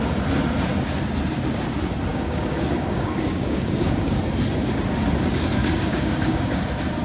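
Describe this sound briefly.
Freight train cars rolling past close by: a steady loud rumble of steel wheels on rail, with rapid clattering clicks and a few thin whining tones.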